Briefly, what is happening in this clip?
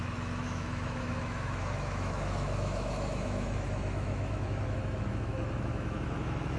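Engines of slammed vintage trucks rolling slowly past one after another, a steady low rumble that grows gradually louder.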